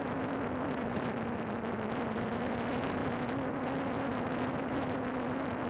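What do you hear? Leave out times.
Engine of the moving vehicle running steadily at cruising speed.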